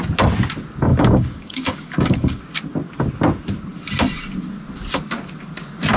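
A run of irregular sharp knocks and clicks, two or three a second, with a louder cluster near the end.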